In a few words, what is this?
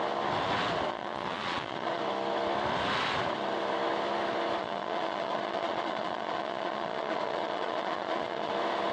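chainsaw engine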